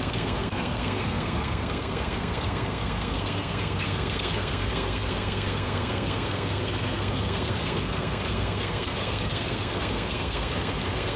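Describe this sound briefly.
Steady spring rain falling, with a constant hiss and many small drop ticks, over a low steady hum.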